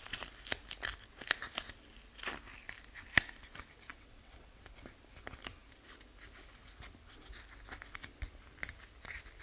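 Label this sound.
masking tape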